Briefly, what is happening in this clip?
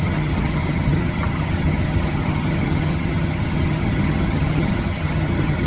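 Cabin noise of a Boeing 737-800 taxiing on the ground, its CFM56-7B turbofan engines at idle: a steady low rumble with a faint high whine, level and unchanging throughout.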